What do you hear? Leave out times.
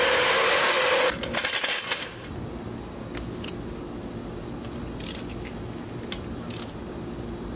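Floor jack and wheel wrench at work as a car wheel is taken off.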